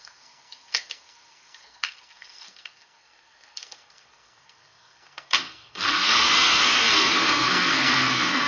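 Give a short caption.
Electric blender mixing qatayef batter of flour, semolina and yeast.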